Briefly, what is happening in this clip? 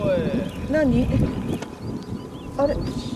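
Birds calling.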